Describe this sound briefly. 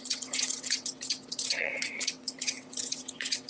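Putty knife dragged through wet epoxy.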